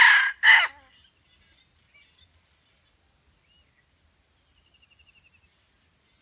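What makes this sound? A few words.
rooster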